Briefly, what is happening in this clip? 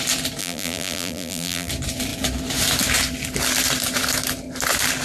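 Plastic packaging crinkling and rustling in the hands, with bags of diamond-painting keychain parts being handled and opened.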